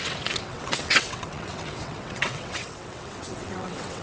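Footsteps through a mangrove thicket, with dry twigs and leaf litter crackling and snapping: about six sharp cracks in the first three seconds, then quieter.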